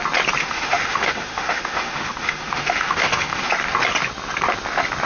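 Cat's Meow battery-powered cat toy running, its wand moving under the nylon cover: faint, irregular clicking and fabric rustling.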